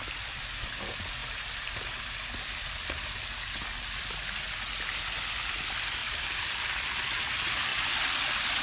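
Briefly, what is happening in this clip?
Fountain jets spraying and splashing into a stone basin.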